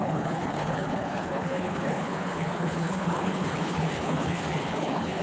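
A pack of 110 cc race motorcycles accelerating away from the start of a dirt-track race. The many small engines blend into one dense, loud engine noise with a wavering whine on top.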